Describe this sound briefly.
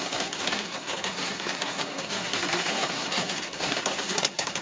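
Steady rain on a moving car, pattering on the body and windscreen, with wet-road tyre noise.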